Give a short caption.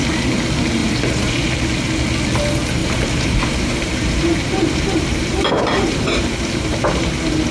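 Pork liver sizzling steadily as it fries in a pan.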